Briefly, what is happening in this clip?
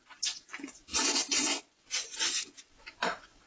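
Close-up eating sounds: rabokki noodles slurped and chewed in short noisy bursts.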